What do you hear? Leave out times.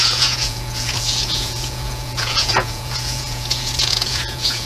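Thick cardstock coloring-book pages being turned by hand.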